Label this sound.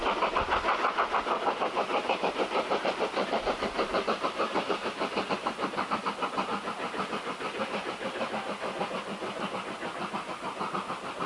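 steam locomotive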